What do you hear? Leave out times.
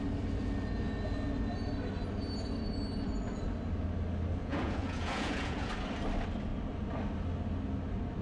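Demolition excavators' diesel engines and hydraulics running steadily while they tear into a steel-framed building.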